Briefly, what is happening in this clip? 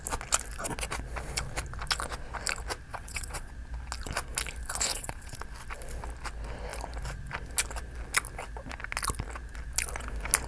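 A person eating with many short, crunchy mouth clicks: biting into and chewing roasted chicken drumsticks and raw onion.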